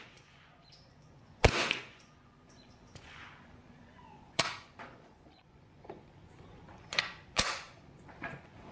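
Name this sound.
rifle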